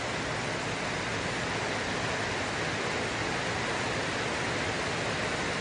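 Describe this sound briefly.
Heavy tropical downpour: a steady, even hiss of rain falling on the sheet-metal roof overhead and the flooded concrete yard.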